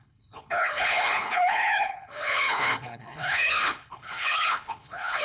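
A chicken calling loudly, about five calls one after another starting around half a second in.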